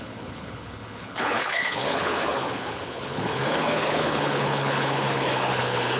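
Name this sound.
car engine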